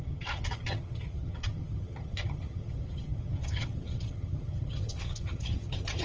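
Scattered light clicks and crinkles of a stick of butter being handled in its wrapper and cut into a small bowl, over a low steady hum.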